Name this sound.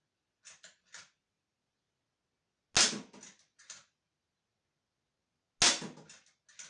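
air rifle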